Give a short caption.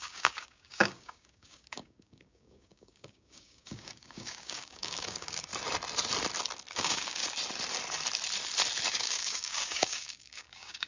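Tissue paper crinkling and rustling as it is folded and wrapped by hand, in stretches with short pauses, and two sharp clicks.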